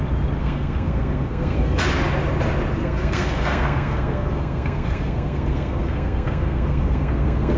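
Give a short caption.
Heavy construction machinery at a pile-driving site running steadily with a deep engine rumble, broken by about five short, sharp clanks spread through the stretch.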